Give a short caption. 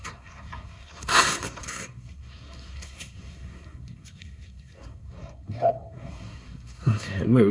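Socket ratchet and steel hand tools working on a car's lower control arm through bolt.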